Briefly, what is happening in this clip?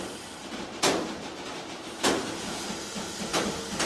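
Freight train of hooded freight wagons rolling slowly past, with a steady low rumble and irregular sharp clacks of the wheels over the rails.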